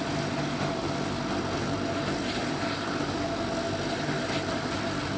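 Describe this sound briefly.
Turboprop engines of NASA's Super Guppy cargo plane running steadily as it taxis, a constant engine whine over a low drone.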